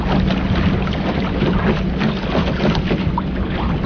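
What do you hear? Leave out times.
Wind buffeting the microphone with a steady low rumble, and water lapping and splashing irregularly against the hull of a small sailboat under way.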